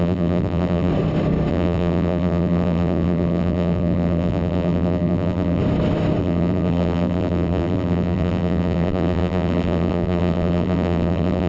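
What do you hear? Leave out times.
Motorcycle engine running steadily at highway cruising speed, with a low, even drone and no change in pace, mixed with wind and road noise.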